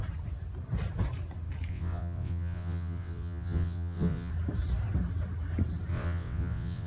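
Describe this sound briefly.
Insects buzzing in a steady high drone over a low, steady hum, with scattered faint clicks.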